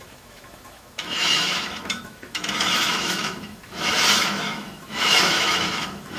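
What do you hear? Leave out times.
Homemade band sawmill's saw head worked by hand at its band wheel.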